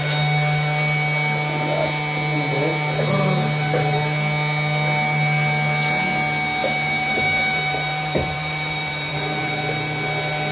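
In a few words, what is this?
CNC router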